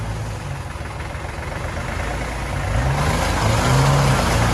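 Tractor engine running under load while it tows a jeep stuck in mud. About three seconds in it revs up and gets louder, with the pitch rising and then falling, as it strains on the tow rope.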